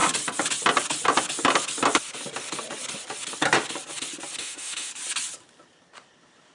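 Hand-sanding a welded bronze sheet, back-and-forth scraping strokes about three a second, to wipe out grinding marks and even the surface. The sanding stops about five and a half seconds in.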